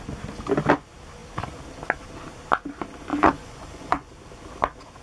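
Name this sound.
pop-it toy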